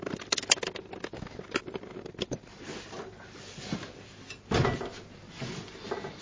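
Handling of a steel PC case, the Cooler Master H500M, while its mounting plate is being removed: scattered light clicks and taps of metal parts, with one duller, louder knock about four and a half seconds in.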